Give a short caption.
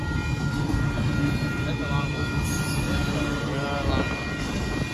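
Double-stack intermodal freight cars rolling past at a grade crossing: a steady, loud rumble and rattle of wheels and cars. The crossing's warning bell rings steadily through it.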